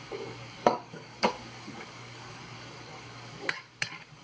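Vegetables and minced pork sizzling in a stainless steel frying pan, with a few sharp clicks against the pan, two about a second in and two near the end, as cherry tomatoes are stirred in with a spatula.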